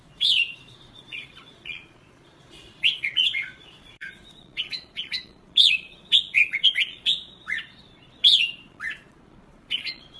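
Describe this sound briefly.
Red-whiskered bulbuls singing competitively.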